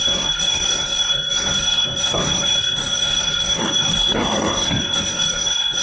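Steady high-pitched whine from an old film soundtrack, several fixed tones held unbroken throughout, with a few brief, faint voice sounds about two and four seconds in.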